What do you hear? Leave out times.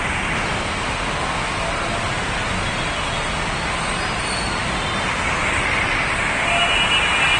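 Steady heavy road traffic: engines of buses, trucks, cars and motorcycles running and moving through a busy intersection.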